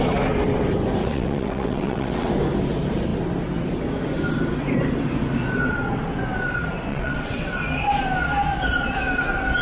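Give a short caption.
A TTC Line 2 subway train, Bombardier T1 cars, pulling into the platform.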